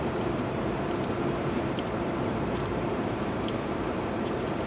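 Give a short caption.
Steady low running noise of a car moving slowly, heard from inside its cabin: engine hum and tyre noise.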